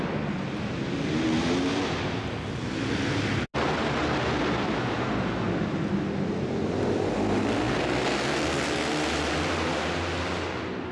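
Pack of flat track racing motorcycles running around a dirt oval, their engines rising and falling in pitch as they pass. The sound cuts out for an instant about three and a half seconds in, then the engines carry on.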